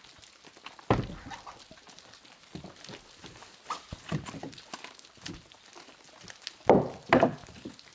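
Scattered knocks and thuds, as of objects being handled and set down, with a loud double knock a little past the middle.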